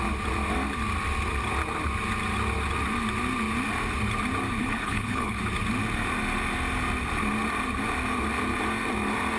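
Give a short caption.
Trophy truck engine at race speed, heard from on board, revving up and down continuously.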